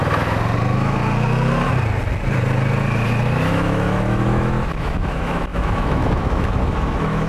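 Motorcycle engine accelerating through the gears: its pitch climbs, drops back at an upshift about two seconds in and again about four and a half seconds in, then climbs again.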